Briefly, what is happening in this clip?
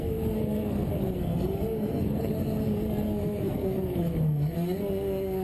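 Renault Clio Cup race car's four-cylinder engine heard from inside the cockpit, held at a steady high pitch at full throttle, with wind and road noise.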